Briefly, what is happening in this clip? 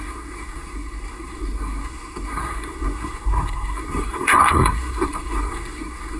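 Low rumble of wind on a camera mounted atop a powered parachute's mast, broken by scattered knocks as the mast is jostled while the parachute is packed at its base.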